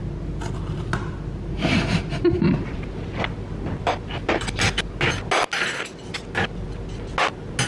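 A dishwasher being unloaded: a rattle about two seconds in, then a run of sharp clinks and clatters of dishes and cutlery being lifted out of the racks.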